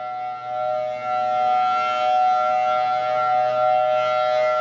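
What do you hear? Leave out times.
Federal Signal Thunderbolt 1000T outdoor warning siren sounding a steady alert, holding two close tones that swell and fade in loudness as the horn rotates.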